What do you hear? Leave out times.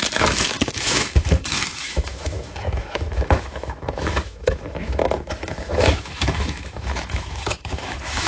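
Plastic shrink-wrap being torn and crinkled off a cardboard trading-card box as it is opened, with irregular crackling and sharp clicks of handling.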